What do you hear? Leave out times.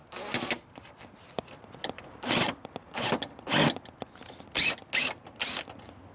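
Makita cordless drill driving a screw into a recycled-plastic panel in about a dozen short trigger bursts with pauses between, easing the screw in so the side pulls up flush.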